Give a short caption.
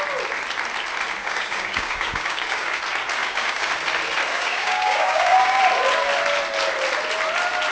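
An audience applauding steadily for a long time.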